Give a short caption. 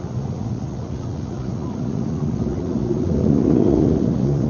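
Federal Signal 2001-130 rotating siren winding down after its noon blast.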